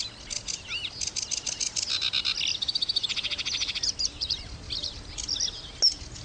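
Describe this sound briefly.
Small birds calling in a reed bed, a dense run of high, short chirps and little sliding notes.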